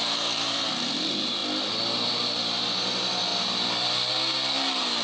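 Small underbone motorcycle engine held at high revs while its rear wheel spins in the mud, the pitch wavering slightly up and down.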